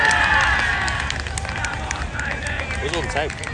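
Several voices shouting and calling out across an outdoor playing field, over a steady low wind rumble on the microphone. A single sharp click comes about a second in.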